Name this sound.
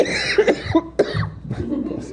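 cough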